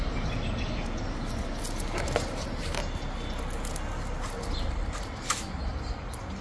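Outdoor ambience: a steady low rumble, light scattered clicks and rustles from maple twigs being handled, and a few faint, brief bird chirps.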